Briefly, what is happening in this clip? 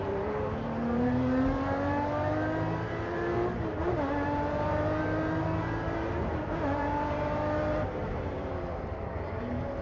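Porsche race car engine accelerating hard.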